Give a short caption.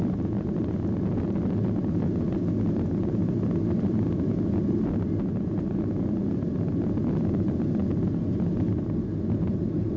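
Boeing 737-800's CFM56 jet engines at takeoff thrust, heard inside the cabin as a loud, steady low rumble mixed with runway noise while the airliner accelerates down the runway.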